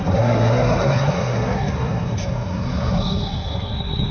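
Motorcycle engine revving once, the pitch rising and then falling over about a second and a half, over a steady low rumble. A thin, high, steady tone sounds in the second half.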